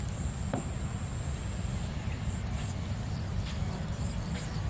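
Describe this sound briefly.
Outdoor ambience: a steady low rumble.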